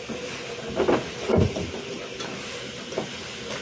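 Chilli sauce bottle being handled as the sauce is added: a few short knocks and quick falling plops, the loudest about one and a half seconds in, then a few faint ticks.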